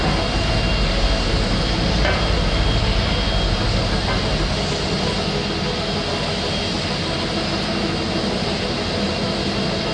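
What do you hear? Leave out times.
Milwaukee Road 261, a 4-8-4 steam locomotive, passes close by hauling its excursion train.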